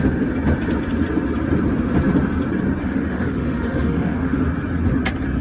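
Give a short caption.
San Francisco cable car running along its track: a steady rumble from the wheels on the rails and the cable running in the slot beneath the street.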